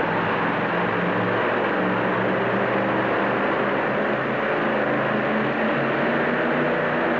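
Engine of a two-wheel-drive pulling truck idling with a steady, even note.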